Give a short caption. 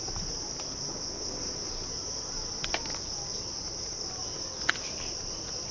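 Steady high-pitched drone of insects in forest, with scattered footstep crunches on dry leaf litter.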